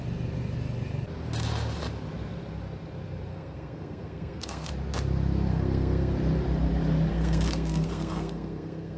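Stick (MMA) arc welding with an INGCO 220A inverter welder: three short bursts of arc crackle, about 1.5, 4.5 and 7.5 seconds in, as the electrode is struck and run on thin square tubing, over a steady low hum. The current is high enough that the arc is burning through the thin steel a little.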